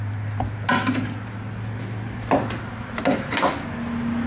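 Hands handling the distributor of an air-cooled VW engine: four sharp clicks and knocks of the cap, clips and parts, the loudest about a second in.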